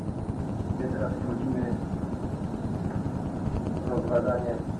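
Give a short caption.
Indistinct, muffled speech on an old cassette-tape recording, half-buried under a steady low rumble.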